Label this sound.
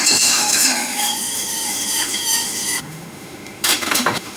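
whisk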